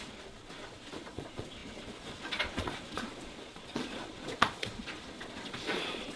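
Small objects handled on a wooden table: faint rustling with a few light clicks and taps, the sharpest about four and a half seconds in, over a steady hiss.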